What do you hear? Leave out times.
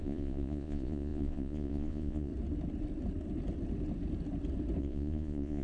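Steady rumbling rush of riding a bicycle: wind buffeting the microphone, with the tyres rolling on a concrete path.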